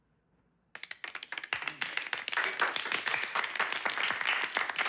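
A small group of people applauding: after about a second of near silence, dense hand-clapping starts suddenly and keeps going.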